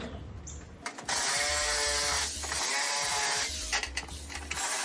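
Handheld power saw cutting through the riding mower's plastic body shell. It starts with a buzzing motor whine about a second in and runs in bursts with brief pauses, after a few knocks as the panel is handled.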